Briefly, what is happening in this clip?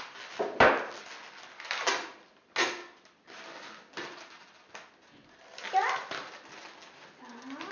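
Long latex modelling balloons squeaking and rubbing as they are twisted and bent into a bunny figure: a run of sharp squeaks and rubs, a few of them gliding upward in pitch.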